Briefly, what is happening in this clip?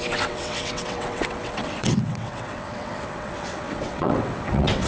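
Irregular knocks, clicks and scuffs of handling and moving around a car body.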